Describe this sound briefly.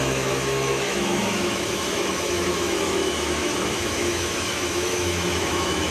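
Angle grinder cutting through the steel wall of a 250-gallon home heating oil tank, running steadily under load.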